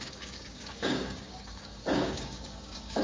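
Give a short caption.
Old engine oil draining in a thin stream from the oil pan of a Maruti Suzuki Swift diesel after the drain bolt is removed, a pouring, liquid sound.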